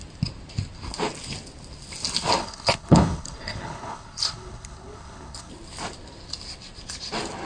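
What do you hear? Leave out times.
Boning knife cutting and scraping raw meat away from a lamb leg bone, giving soft tearing and scraping sounds.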